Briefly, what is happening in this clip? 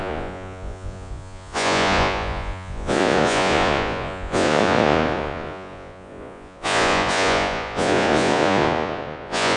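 A fan of Weco GBV Asian Thunder single-shot bomb tubes going off.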